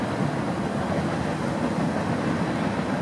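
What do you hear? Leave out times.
Steady wind rumble on an outdoor camera microphone, level throughout.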